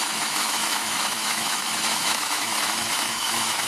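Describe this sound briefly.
Craftsman V20 10-inch cordless chainsaw cutting into a very hard hardwood stump, running steadily under load, its chain dulling in the wood.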